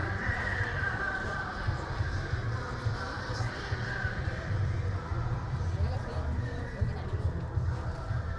One week after 500,000 - 750,000 people protested in Seoul several thousand (?) people marched to protest corruption and mis-use of power allegations against Korean president Park Geun-hye. Sonically the huge protests in Seoul were dominated by broadcasts from large sound systems and a good sound recording of the crowd was not possible. Here, in this regional city, the voices of the crowd chanting and calling out could be well heard, and made for a powerful representation of real popular sentiment. In this recording at least two protest chants can be heard.
19 November, 20:00